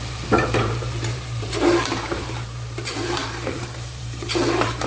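A metal spoon stirring raw chicken pieces into sizzling onion-tomato masala in a metal pressure-cooker pot, with a scraping stroke roughly every second over the steady sizzle of the frying.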